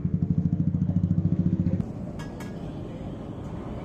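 A nearby engine running with a fast, even thudding pulse, about a dozen beats a second. It stops abruptly about two seconds in and gives way to a quieter steady rushing noise with two sharp clicks.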